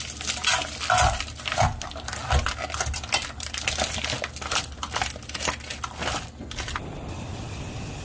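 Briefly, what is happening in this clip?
Plastic stew pouch crinkling and crackling as it is handled and squeezed out into an aluminium pot.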